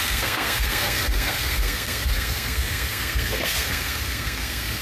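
Steady low sizzle of a pan heating on a gas stove, with two faint clicks.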